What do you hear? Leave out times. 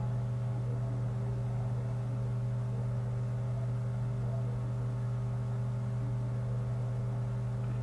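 Steady low machine hum with a stack of even overtones above it, unchanging in pitch and level.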